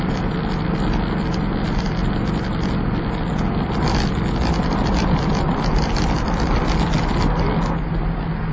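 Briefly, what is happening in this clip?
Plymouth Volaré's engine and road noise while driving at a steady pace.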